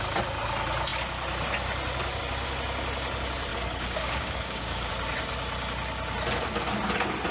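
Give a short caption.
Engines running.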